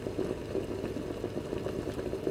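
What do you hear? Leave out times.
Chicken in a cream sauce simmering in a frying pan as a spoon stirs it, a steady bubbling and sizzling, with a few sharp clinks of the spoon against the pan.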